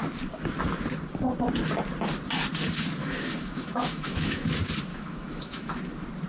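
Chickens clucking quietly, a few short clucks spread out, the clearest about a second and a half and three and a half seconds in, with faint rustling between them.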